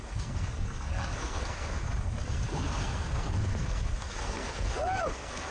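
Wind buffeting the microphone over small lake waves lapping at a rock shore. A brief, faint, rising-then-falling call is heard about four and a half seconds in.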